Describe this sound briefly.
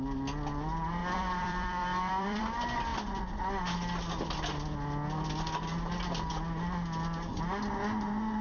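Rally car engine heard from inside the stripped-out cabin, pulling hard and rising in pitch, easing back and holding steady.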